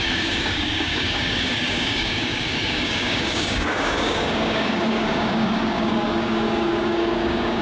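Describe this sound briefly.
A Deutsche Bahn InterCity push-pull train passing on the rails, pushed by a Class 101 electric locomotive at the rear. The rolling wheel noise builds as the train approaches.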